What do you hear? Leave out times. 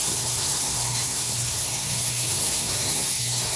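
Air-fed gravity-feed paint spray gun hissing steadily as it sprays the van's interior panels.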